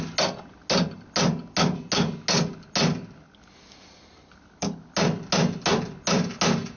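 Small hammer tapping a metal drive tool to push a Hornby model-railway motor's shaft out of its worm gear/flywheel. Quick, evenly spaced metallic taps about three a second, each with a short ring, pausing for about a second and a half midway before carrying on.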